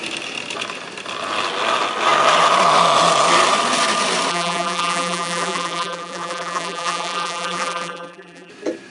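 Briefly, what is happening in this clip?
Model railway diesel locomotive and tank wagons running on sectional track: a steady whirring of the electric motor with rattling wheels.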